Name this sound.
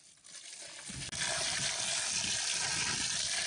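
water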